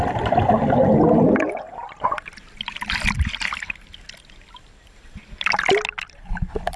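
Muffled underwater rumble and bubbling of water moving around the camera, fading after a couple of seconds. Then two short splashes, about two and a half seconds in and again about five and a half seconds in, as the camera breaks through the surface.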